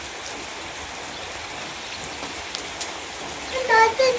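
Steady rain falling, with a few separate drops ticking. A young child's high voice comes in near the end.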